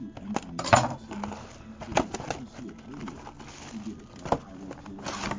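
Clear plastic shrink wrap being torn and crumpled off a sealed cardboard box, an irregular string of sharp crackles and crinkles.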